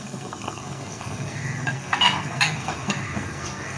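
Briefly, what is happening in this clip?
Chicken curry boiling in an aluminium pressure-cooker pot, with a steady low bubbling.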